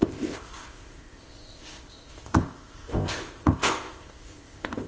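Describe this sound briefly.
A dozen or so light, irregular clicks and knocks of plastic toys being handled: a toy dinosaur bumping a plastic toy garbage bin and small Lego pieces rattling in it on a wooden tabletop.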